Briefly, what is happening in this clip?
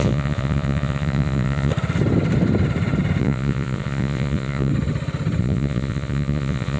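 A motorcycle engine running steadily at low speed.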